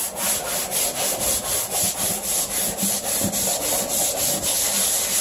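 A scouring pad on a handled holder, scrubbed hard back and forth over a wet stainless-steel wood cook stove top: a steady rhythmic rubbing of about four strokes a second.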